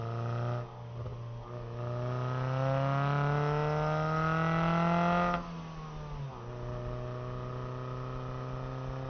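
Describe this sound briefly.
Alfa Romeo 147 Twin Spark four-cylinder engine heard through an aftermarket FORCE-G exhaust, pulling through the gears with the revs rising and falling again and again.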